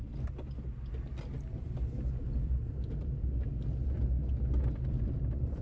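Car engine and road noise heard from inside the cabin while driving: a steady low rumble with occasional light clicks and rattles.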